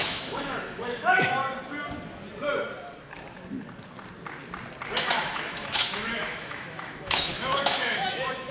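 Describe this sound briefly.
Swords clashing and hitting during a fencing exchange.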